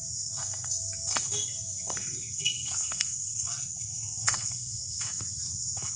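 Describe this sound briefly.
Steady high-pitched drone of insects in the field, with scattered light clicks.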